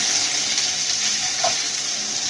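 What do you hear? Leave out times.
Potato cubes and spices frying in oil in a non-stick kadai, a steady sizzle.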